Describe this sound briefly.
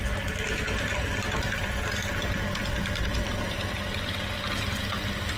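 H0 model train (a Piko class 110 electric locomotive hauling coaches) running on model railway track.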